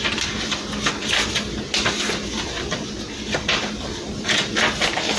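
Paper and cardstock pages of a handmade junk journal being turned and handled: soft paper rustles and light taps, with one sharper click a little under three and a half seconds in.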